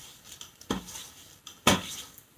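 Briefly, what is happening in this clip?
Clothes iron being pressed down and shifted over a cloth-covered canvas on a countertop.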